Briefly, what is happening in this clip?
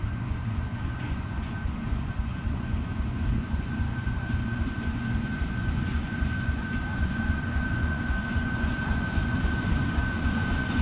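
Freight train of railway tank cars rolling past, its wheels rumbling and clattering steadily on the rails, with a thin steady high squeal from the wheels throughout.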